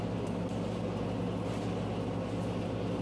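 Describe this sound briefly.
Steady machine hum, like a ventilation fan or air-handling unit running, unchanging throughout, with a few faint ticks here and there.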